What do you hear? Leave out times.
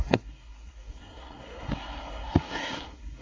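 Element Enduro RC rock crawler's electric motor whining up and down in pitch with the throttle as the truck climbs rock, with a few sharp knocks of tyres or chassis against the stone. Low wind rumble on the microphone.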